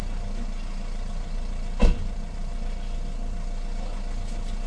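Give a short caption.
Van engine running with a steady low rumble.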